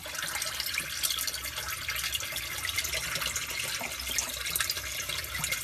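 Water pouring and splashing steadily into a sump pit, filling it to lift the sump pump's float switch.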